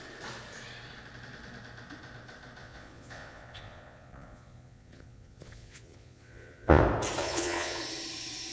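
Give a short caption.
Two toilet flushes in a tiled public restroom.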